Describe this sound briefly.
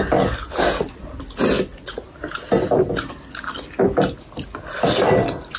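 Close-miked wet eating sounds: irregular smacks, squelches and chewing as people eat mutton momo dumplings in soup with their fingers.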